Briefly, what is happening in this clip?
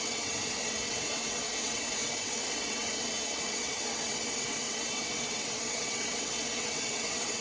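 VAX 4000-100A minicomputer running after boot: an even fan whir with a constant low hum and a high whine.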